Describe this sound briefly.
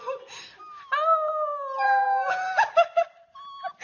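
Corgi puppy howling.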